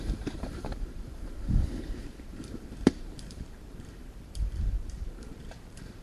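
Footsteps and rustling of someone moving through long grass, with dull thumps of movement on the microphone and a single sharp click about three seconds in.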